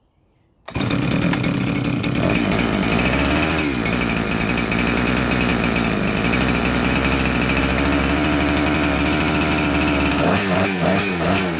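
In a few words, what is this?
chainsaw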